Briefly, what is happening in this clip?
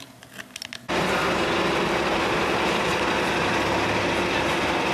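A few light clicks against quiet room tone.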